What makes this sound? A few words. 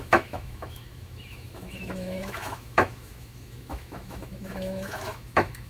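taekwondo movements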